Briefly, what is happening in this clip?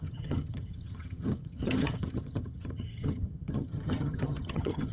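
A small boat motor running steadily.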